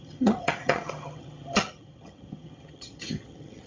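A stainless steel mesh sieve worked over a glass mixing bowl to sift flour: a few scattered light metallic taps and clicks, the sharpest nearly two seconds in.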